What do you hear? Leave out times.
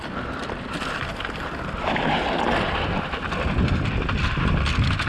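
Wind rushing over the microphone during a bicycle ride, with scattered clicks and rattles from the bike.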